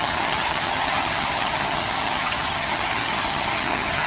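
Water rushing steadily through a trout-rearing tank, a constant even hiss.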